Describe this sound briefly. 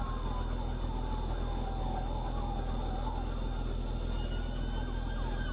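Police car sirens.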